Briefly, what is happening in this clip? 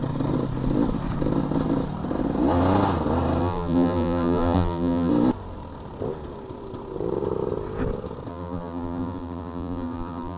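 Enduro dirt bike engine running on the trail, its revs climbing and dropping again and again as the throttle is worked. Knocks and rattles from the bike come through as it goes over rough ground.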